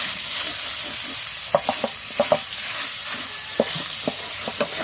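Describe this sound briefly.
Minced pork and garlic frying in hot oil in a steel wok, sizzling steadily.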